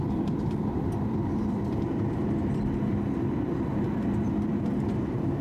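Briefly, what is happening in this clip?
Boeing 737 MAX cabin noise from a window seat after touchdown: the CFM LEAP-1B engines and airflow make a steady roar with a held hum.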